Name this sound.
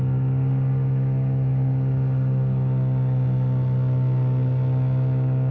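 outboard motor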